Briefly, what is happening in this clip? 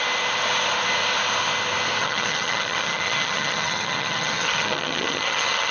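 Case IH 9120 Axial-Flow combine harvester running under load while cutting wheat.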